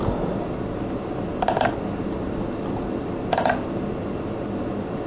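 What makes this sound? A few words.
computer mouse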